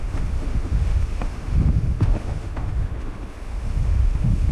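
Wind rushing over a helmet-mounted camera's microphone as a mountain bike rides fast down a dirt trail, with a low rumble and scattered knocks and rattles from the bike. The wind eases briefly about three and a half seconds in.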